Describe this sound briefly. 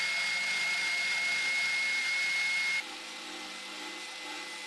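Cordless drill spinning a wire wheel brush against rusty steel chassis metal, stripping rust ahead of a rust-proofing treatment: a steady high whine over scratchy grinding.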